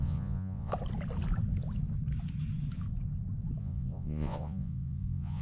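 Water sloshing and gurgling around a fishing kayak, with scattered short splashes and knocks over a steady low rumble.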